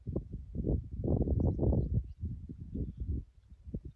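Wind buffeting the microphone outdoors: irregular low rumbling gusts, strongest in the middle and easing off near the end.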